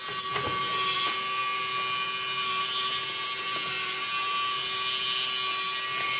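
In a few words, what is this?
toy gear motor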